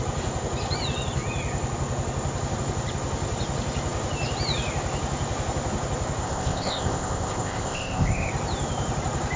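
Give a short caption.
Steady high-pitched insect drone, typical of cicadas or crickets, with frequent short bird chirps over a low rumble.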